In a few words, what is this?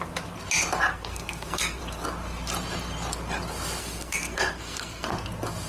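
plastic packet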